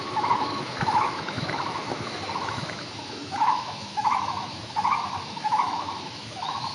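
A series of short animal calls repeating roughly once a second, over a faint steady high-pitched tone.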